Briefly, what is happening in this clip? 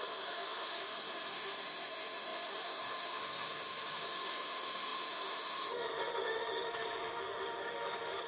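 Bench grinder running steadily while a high-speed steel tool bit is ground on its wheel to shape a 60° thread-cutting lathe tool.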